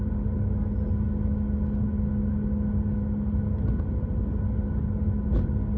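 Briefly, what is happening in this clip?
Boeing 737-8 MAX's CFM LEAP-1B engines at low taxi power, heard inside the cabin as a loud, steady hum with a low rumble and a few faint clicks. The pitch stays level throughout, with no spool-up for takeoff.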